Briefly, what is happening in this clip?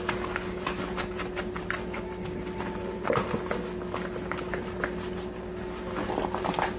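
Paper flour bag rustling as tortilla flour mix is poured softly into a plastic mixing bowl, with a few sharp taps.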